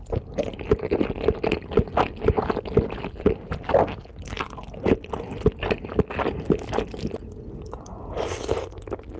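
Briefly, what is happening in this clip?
Close-miked slurping and chewing of black bean sauce noodles (jjajangmyeon): a dense, continuous stream of wet, sticky smacks and clicks.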